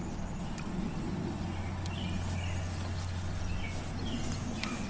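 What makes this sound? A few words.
outdoor ambience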